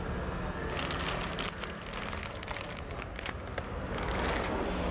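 Plastic packaging crinkling and crackling as it is handled, a quick run of sharp crinkles from about a second in until near the end, over a low steady hum.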